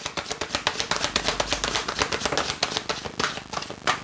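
A deck of tarot cards being shuffled in the hands: a fast, even run of card clicks, about ten a second.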